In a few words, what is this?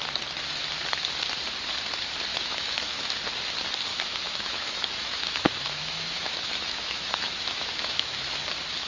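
rain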